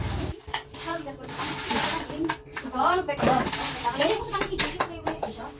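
Glassware and utensils clinking in short sharp clicks while people talk in the background.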